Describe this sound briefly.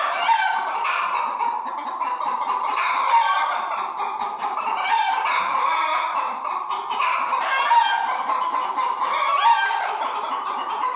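A flock of chickens clucking continuously, many calls overlapping.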